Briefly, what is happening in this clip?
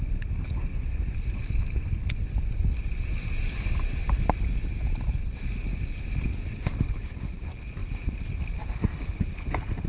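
Wind rumbling on the microphone, steady and low, with a faint hiss above it and a few light ticks scattered through.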